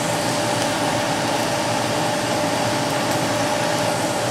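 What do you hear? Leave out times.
Kitchen range-hood exhaust fan running steadily, an even rush of air with a constant hum.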